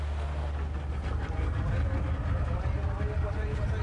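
A small boat's motor running steadily, a low rumble mixed with wind and water noise, with faint voices underneath.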